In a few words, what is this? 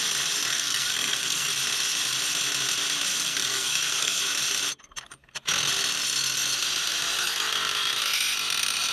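power tool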